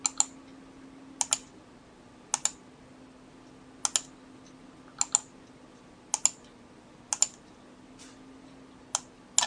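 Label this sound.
computer keyboard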